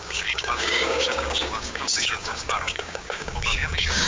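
A man whispering, in short, broken phrases.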